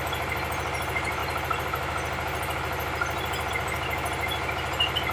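Dongfeng 24 hp single-cylinder diesel engine running steadily under load, belt-driving a rice huller that is milling paddy into rice, with scattered light ticks over the steady engine drone.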